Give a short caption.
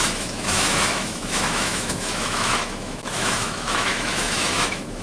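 Sauce-coated Special K cereal flakes being stirred with a silicone spatula in a glass bowl.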